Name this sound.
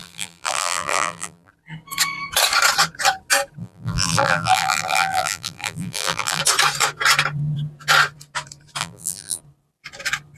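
power drill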